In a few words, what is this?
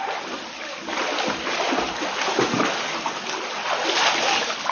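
splashing water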